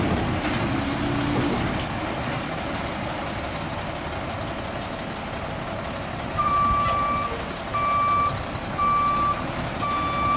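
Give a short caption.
Dump truck's Caterpillar C12 six-cylinder turbo diesel running as the truck manoeuvres.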